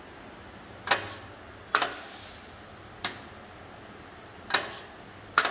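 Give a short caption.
FOSS grain analyser working through a guar seed sample in ten sub-samples.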